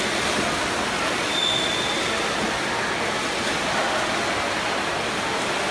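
Steady, echoing wash of noise in an indoor swimming pool during a race: several swimmers splashing through butterfly and backstroke.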